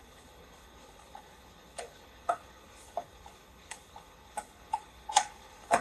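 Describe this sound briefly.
Irregular clicks and clacks of the feed-selector levers and knobs on a Csepel RF 50/1600 radial arm drill's head being shifted by hand while the machine stands still, about fifteen in all.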